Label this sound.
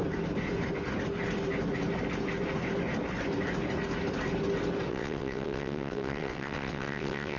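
airboat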